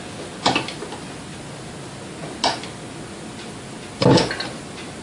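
Steel screwdriver tip picking crud out of the screw slot in a KitchenAid mixer's metal planetary: three sharp metal-on-metal clicks spread over a few seconds, the loudest about three and a half seconds in.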